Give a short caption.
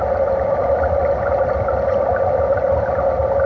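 Flowing stream water heard underwater: a steady, muffled rush with a low rumble beneath it.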